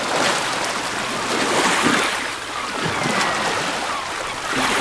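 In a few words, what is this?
sea waves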